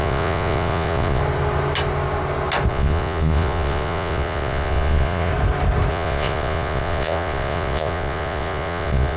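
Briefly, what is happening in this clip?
Steady mechanical hum.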